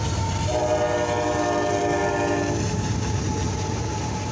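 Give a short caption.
Norfolk Southern diesel locomotive's multi-chime air horn sounding a long blast, a short one and another long one.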